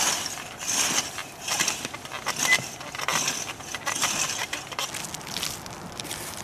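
Cultivator teeth of a Planet Junior wheel hoe scraping and crunching through garden soil in repeated push strokes, roughly one a second, growing fainter toward the end.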